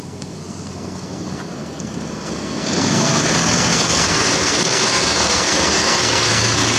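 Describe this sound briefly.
Diesel self-loader trucks hauling excavators on a road.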